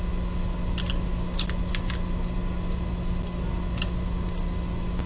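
Irregular computer keyboard and mouse clicks, about a dozen sharp ticks, over a steady low electrical hum.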